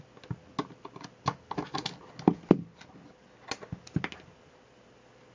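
Small irregular clicks and taps of a screwdriver working the battery-compartment screws out of a plastic multimeter case, with the parts being handled; the clicking stops about four seconds in.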